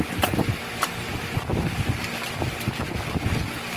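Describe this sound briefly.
Plastic packaging bags rustling and crinkling as hardware is handled in a cardboard box, with scattered small knocks and clicks.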